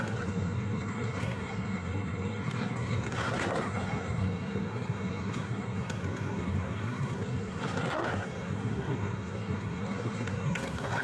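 Water sloshing in a shallow basin of koi as hands catch and hold a fish, with three louder splashes about three and a half, seven and a half and ten and a half seconds in, over a steady hiss.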